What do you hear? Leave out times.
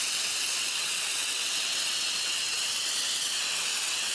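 TECHNIKOR wet abrasive blaster's nozzle blasting paint off steel with compressed air, water and grit: a loud, steady high hiss whose tone wavers up and down.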